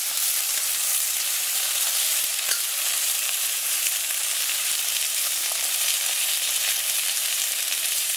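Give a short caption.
Sliced peppers, tomatoes and sausage sizzling steadily in a hot wok while a metal spatula stirs them, with occasional light clicks of metal on the pan.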